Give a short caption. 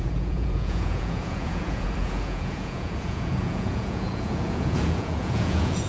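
Steady low rumble of an idling light truck engine.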